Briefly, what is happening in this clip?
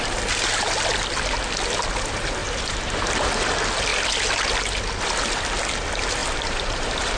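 Water trickling and splashing steadily.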